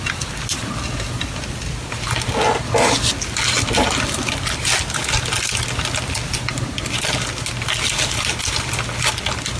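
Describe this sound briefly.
Zip-top plastic bag of sequins crinkling as it is handled.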